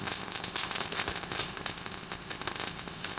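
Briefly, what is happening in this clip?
Small fire crackling in a bundle of dry grass stalks.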